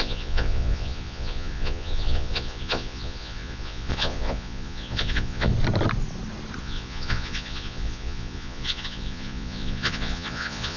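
Scattered light clicks and knocks from a garden hose and its fittings being handled, over a low wind rumble on the microphone. A faint steady hum comes in around the middle and grows a little stronger near the end.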